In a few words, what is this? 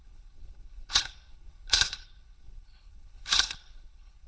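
airsoft gun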